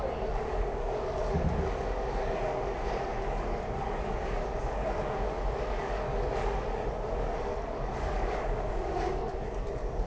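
SEPTA Market–Frankford Line train running along elevated track, heard from inside the car: a steady rumble of wheels on the rails, with a brief thump about one and a half seconds in.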